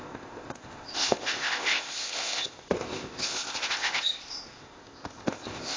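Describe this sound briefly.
Venom 16-shot firework cake (barrage) firing its shots one after another.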